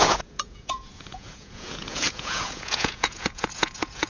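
A quick, even run of light taps, about six a second, starting about three seconds in, as groundbait is tapped out of a bag into a small bait feeder. A few scattered clicks come before it.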